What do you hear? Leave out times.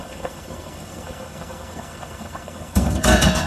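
Soup bubbling steadily in a stainless steel pot.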